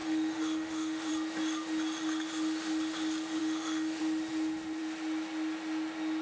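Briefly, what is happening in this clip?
Big Brute industrial vacuum cleaner running steadily with a strong hum and a hiss of rushing air, the hum pulsing slightly.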